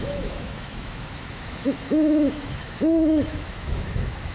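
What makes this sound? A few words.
owl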